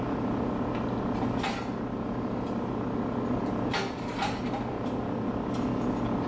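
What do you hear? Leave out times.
Dishes and kitchen utensils clattering and knocking.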